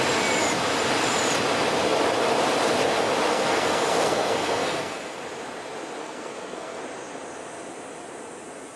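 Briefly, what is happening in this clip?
E6 series Shinkansen passing at speed.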